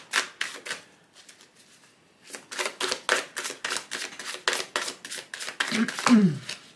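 A deck of tarot cards being shuffled by hand: a fast run of light card clicks, about six a second, that stops for about a second, then starts again and runs until just before the end.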